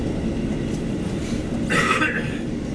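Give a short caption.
Inside an electric commuter train running past a station platform: a steady rumble of wheels on rail with a low hum.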